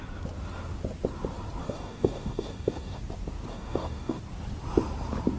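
Marker pen writing on a whiteboard: a faint run of short taps and squeaks from the tip as each stroke is made.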